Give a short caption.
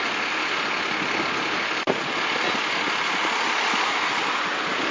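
Engine and road traffic noise.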